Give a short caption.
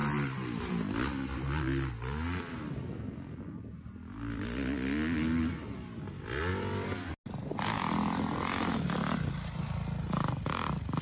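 Dirt bike engines revving and accelerating hard, the pitch rising and falling with the throttle.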